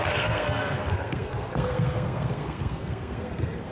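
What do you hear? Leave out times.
A futsal ball being kicked and bouncing on a wooden sports-hall floor, with children and spectators calling and shouting in the echoing hall.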